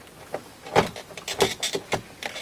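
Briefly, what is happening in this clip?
A string of clicks, knocks and rattles as things are handled in a car's front cabin while a small ashtray is taken out.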